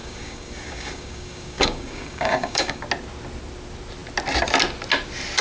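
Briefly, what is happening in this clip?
Steel barrel nut wrench clicking against an AR-15 barrel nut as it is worked around and tightened: about ten sharp metallic clicks at uneven intervals.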